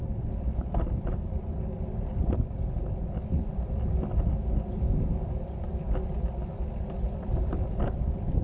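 Wind buffeting the microphone of a moving camera, a steady low rumble, with a few faint clicks.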